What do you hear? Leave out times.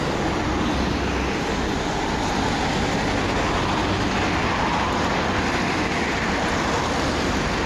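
Steady engine rumble from a working excavator mixed with road traffic noise.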